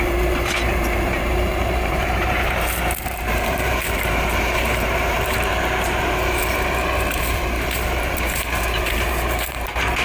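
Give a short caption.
Excavator engine running steadily under load as its bucket pushes over a big tree, with wood cracking and snapping as roots and branches break.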